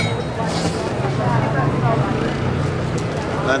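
Indistinct background voices murmuring over a steady low hum, with a light clink near the start.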